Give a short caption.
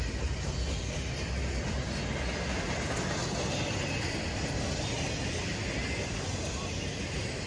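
Double-stack intermodal container train rolling past at close range: a steady, loud rumble of steel wheels on rail. A few brief high-pitched wheel squeals cut in.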